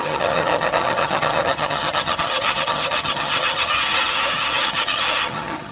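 UAZ-469 off-roader working in loose sand: a loud, rough rasping noise with a fast pulse, which starts suddenly and fades out about five seconds in.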